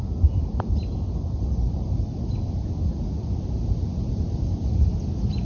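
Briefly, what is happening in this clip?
Wind buffeting the microphone as a steady low rumble.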